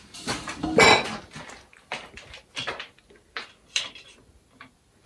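Hard plastic water-filter parts and housing wrenches clicking and knocking as they are handled, with one louder knock about half a second in, then scattered lighter clicks.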